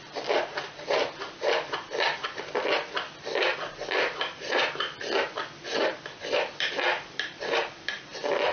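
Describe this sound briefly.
Yakut knife cutting shavings from a green birch mug blank.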